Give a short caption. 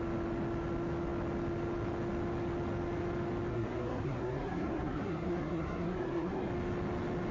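Kawasaki Z800 inline-four engine pulling hard at high revs under heavy wind rush, heard from the rider's seat.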